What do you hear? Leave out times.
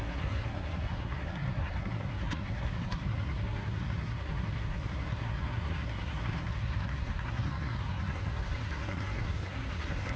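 1981 Massey Ferguson 1010's 0.9-litre three-cylinder diesel engine running steadily under load as the mini tractor pulls a single-furrow trailed plough.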